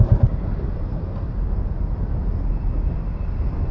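Royal Enfield Classic 350's single-cylinder engine idling with an even, rapid thump, which stops abruptly about half a second in. A steady low rumble of vehicle and road noise follows.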